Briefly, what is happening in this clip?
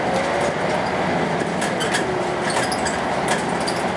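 Volvo B10M bus's mid-mounted six-cylinder diesel engine pulling the bus along, heard from inside the saloon.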